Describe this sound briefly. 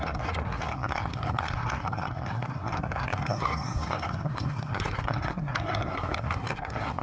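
Wind rushing over the microphone of a camera riding along on a moving bicycle, with the rattle of tyres and frame rolling over a rough dirt trail, heard as many small irregular clicks and knocks.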